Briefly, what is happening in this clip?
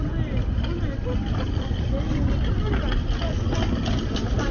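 Busy city street ambience: passers-by talking, over a steady low rumble of traffic.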